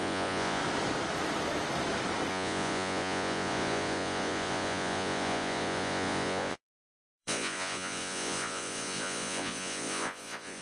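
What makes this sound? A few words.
steam locomotive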